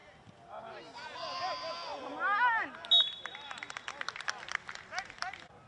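Raised voices of soccer players and sideline spectators shouting during play, loudest about one and a half seconds in. About halfway through comes a single sharp smack, followed by a quick, uneven patter of sharp taps.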